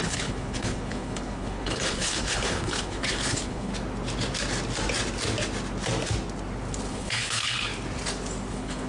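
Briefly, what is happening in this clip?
Packing tape being picked at and peeled off a cardboard box: irregular scratches, clicks and rustles of tape and cardboard.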